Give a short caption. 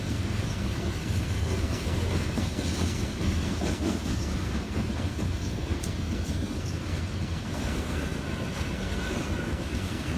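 Loaded coal hopper cars of a long freight train rolling steadily past, with a low rumble and the wheels clicking over the rail joints.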